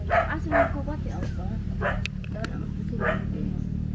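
A dog barking a few short barks, spread out over a few seconds.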